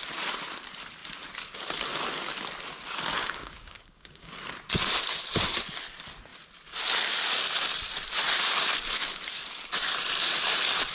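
Dry fallen leaves crunching and rustling in irregular spells on a leaf-covered forest floor, with a couple of sharper cracks a little past the middle and a louder stretch in the second half.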